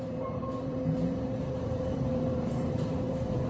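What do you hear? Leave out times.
KONE EcoDisc traction elevator car travelling down between floors: a steady ride hum inside the cab with a constant tone running under it.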